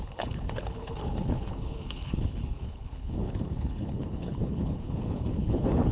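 Mountain bike setting off and riding a dirt trail: wind rushing over the camera microphone and tyres rolling over the ground, with scattered clicks and rattles, getting louder about halfway through as speed builds.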